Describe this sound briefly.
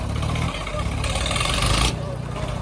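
Swaraj tractor's diesel engine running steadily.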